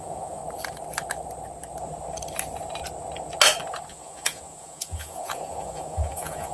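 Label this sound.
compact case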